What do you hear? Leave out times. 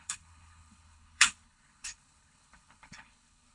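Small scattered clicks and taps of a screwdriver and fingers prising IC chips out of their sockets on a 1980s computer circuit board.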